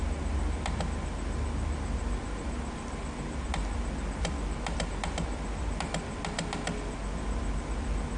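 Computer mouse clicking: about a dozen sharp single clicks, one early and the rest in a quick run through the middle, over a low steady hum.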